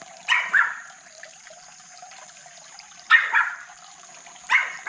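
A dog barking in three short bouts: about a second in, just past three seconds, and twice near the end.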